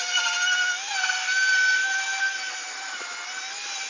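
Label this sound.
angle grinder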